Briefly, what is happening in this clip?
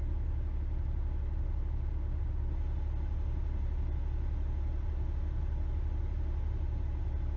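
Western Star dump truck's diesel engine idling steadily, heard from inside the cab.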